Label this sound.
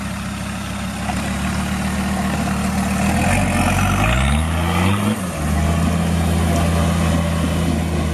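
off-road vehicle engine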